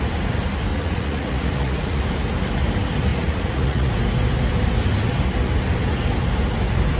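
Steady running noise inside a Sydney Trains K-set electric train carriage under way: a low rumble of the wheels on the track with a faint steady tone through it.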